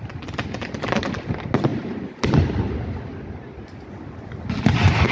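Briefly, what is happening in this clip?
Aerial fireworks display.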